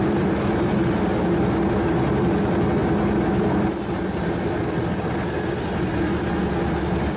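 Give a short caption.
Sawmill saw machine running steadily and loudly.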